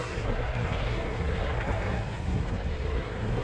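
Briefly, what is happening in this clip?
Wind buffeting a helmet camera's microphone as a dirt jump bike rolls fast down a packed-dirt jump line, a steady rumble of rushing air and tyres on dirt.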